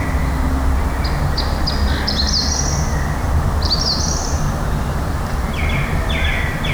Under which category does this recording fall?
Soundscapes > Nature